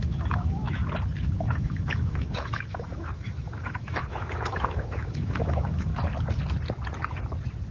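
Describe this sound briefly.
Bare feet squelching and splashing through mud and shallow standing water, as a scatter of short wet sounds over a steady low rumble.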